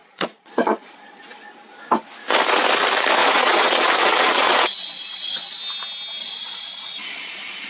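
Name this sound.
waterfall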